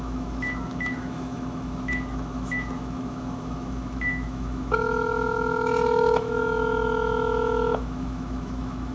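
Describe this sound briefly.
Smartphone on speakerphone: a few short, high beeps as the call is placed.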